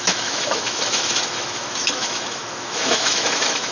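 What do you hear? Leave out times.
Scattered sharp knocks and clicks with short bursts of rustling, from someone rummaging through trash in a dumpster.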